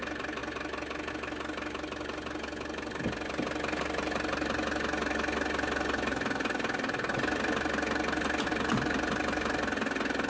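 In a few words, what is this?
diesel engine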